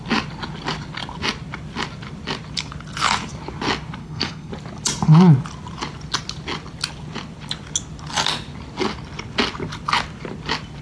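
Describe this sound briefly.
Close-up eating sounds of raw cucumber and raw cauliflower: crisp bites and crunchy chewing, many sharp crunches in quick succession, cucumber first and cauliflower later.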